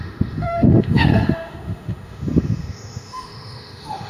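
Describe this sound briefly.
Black Labrador puppy whimpering.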